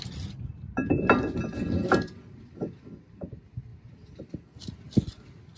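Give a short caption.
Steel disc brake rotor and wheel adapter being handled and fitted onto a front hub: irregular metal clinks and clangs, a few of them ringing briefly.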